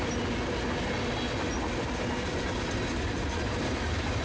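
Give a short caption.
Loaded freight tank cars rolling past close by: a loud, steady rumble and rattle of steel wheels on rail, with thin steady high tones ringing above it.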